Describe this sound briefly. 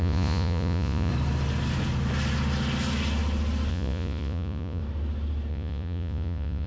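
Long Island Rail Road diesel train passing close by: bilevel coaches roll past with rapid wheel clicks over the rail joints.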